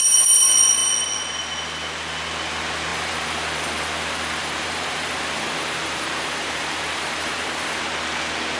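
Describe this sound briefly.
Altar bells rung continuously while the host is elevated at the consecration.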